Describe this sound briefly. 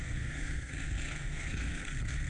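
An ATC three-wheeler's engine running while it is ridden.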